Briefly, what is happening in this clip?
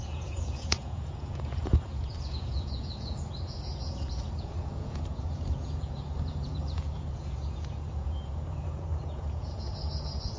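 Bumblebee buzzing low and steady at flower spikes, faint.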